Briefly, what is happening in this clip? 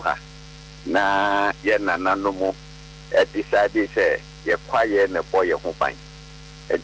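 Steady electrical mains hum, plainly heard in the pauses between phrases of talk.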